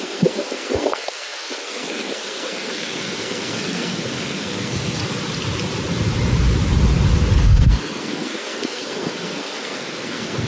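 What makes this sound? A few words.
wind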